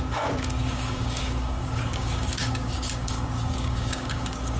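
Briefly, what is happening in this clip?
Scattered light clicks and taps of small tools and plastic parts as a camcorder's casing is taken apart, over a steady low hum.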